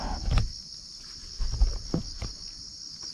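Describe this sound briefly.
Tropical insect chorus: a steady, high, finely pulsing buzz. Scattered sharp clicks and knocks break through it.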